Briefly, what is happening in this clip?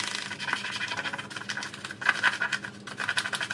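Scrubbing a tackle box tray by hand to clean off rust and grime.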